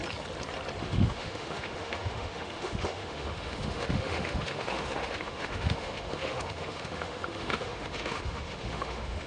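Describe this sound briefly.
Chicken curry bubbling and simmering in a pot.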